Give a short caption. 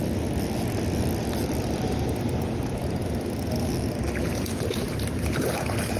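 Steady low wind rumble on the microphone by the water.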